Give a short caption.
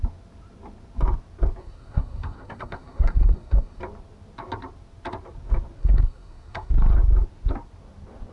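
Irregular sharp clicks and soft knocks of a caged goldfinch cracking sunflower seeds and moving about the cage.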